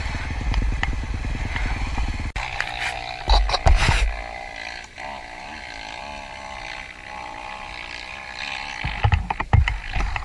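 KTM dirt bike engine running at low speed, then settling to a wavering idle as the bike stops. Sharp knocks and clatter come about three and a half seconds in and again near the end.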